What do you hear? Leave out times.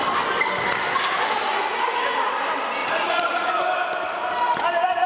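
Sound of an indoor futsal match in an echoing gym: many voices shouting from players and spectators, with the ball thudding off feet and the hard court. Several brief, steady shrill tones come through, and the sound jumps a few times where the footage is cut.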